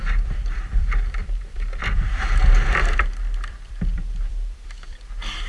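A steel Stanley vacuum flask being handled, its metal cup lid fitted onto the top: a few light clicks and a grainy scraping about two seconds in, over a steady low rumble.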